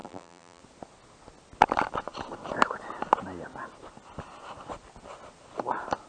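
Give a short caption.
Rubbing, scraping and clicking handling noise on a small action camera's microphone as it is fitted onto a head mount.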